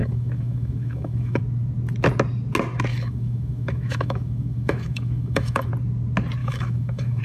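Metal spoon stirring a watery mixture in a clear plastic bowl, knocking and scraping against the bowl in irregular clicks, a few of them louder.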